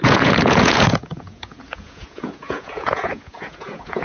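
Close rustling and rubbing on a phone's microphone as the phone is handled and its lens covered, lasting about a second. Faint scattered clicks follow.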